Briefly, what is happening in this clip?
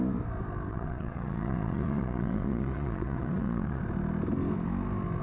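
Dirt bike engine ridden hard around a track, revving up and falling back over and over.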